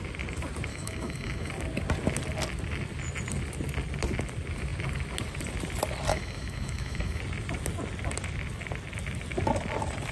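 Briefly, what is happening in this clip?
Whole fish and peppers sizzling on a wire grill over charcoal, a steady faint hiss with scattered sharp clicks, while wooden tongs tap against the grill and a wooden board as the grilled fish are lifted off.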